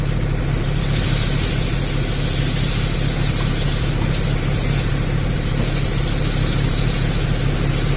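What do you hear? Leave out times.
Beef tenderloin steak sizzling in a pan over low heat, an uneven hiss over a steady low mechanical hum.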